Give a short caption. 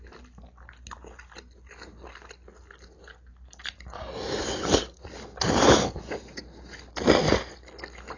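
Close-miked eating of spicy tomato soup spaghetti: wet chewing throughout, broken by about six loud slurps of noodles.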